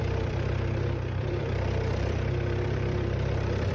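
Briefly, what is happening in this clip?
Farm tractor's diesel engine running steadily under load, heard from on board while it tows a loaded trolley.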